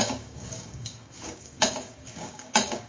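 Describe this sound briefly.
A few faint taps and scrapes of a steel spatula against a nonstick pan as a dry potato stuffing is stirred, against near silence.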